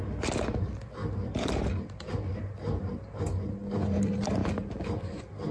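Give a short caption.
Gorenje UseLogic front-loading washing machine on a spin-only cycle, its drum turning at tumbling speed with a steady motor hum while the wet laundry tumbles.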